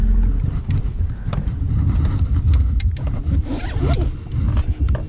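A zipper being pulled in short runs, among rustling and bumps from the body-worn camera being moved about.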